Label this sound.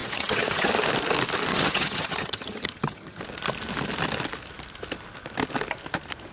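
leaf litter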